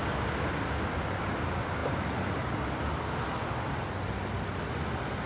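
City street traffic: a steady wash of noise from passing cars, with a faint thin high-pitched whine from about one and a half seconds in.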